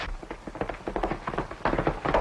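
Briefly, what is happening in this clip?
Galloping horse hoofbeats on a dirt trail: a dense, rapid, irregular clatter that swells and fades several times.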